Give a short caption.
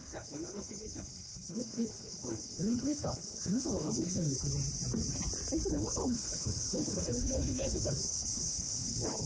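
A steady, high-pitched insect chorus, shrill and unbroken, growing gradually louder, with indistinct voices of people talking underneath.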